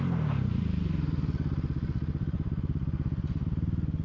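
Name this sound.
motorcycle engine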